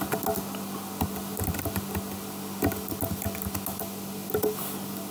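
Computer keyboard being typed on: faint, irregular key clicks entering a terminal command, over a low steady hum.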